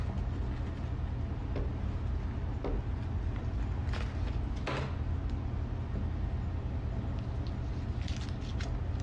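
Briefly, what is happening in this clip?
Pot of chicken at a rolling boil.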